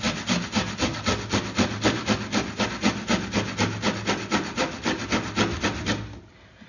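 An onion being grated finely on a stainless steel box grater: quick, even rasping strokes, about five a second, that stop about five and a half seconds in.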